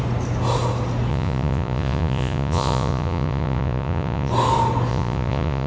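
A woman breathing hard during a barbell hamstring exercise: about four sharp, breathy exhalations spaced a second or two apart, over a steady low hum.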